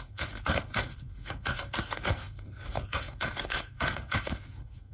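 A deck of tarot cards being shuffled by hand, a quick irregular run of sharp card clicks and slaps, with one louder thump near the end.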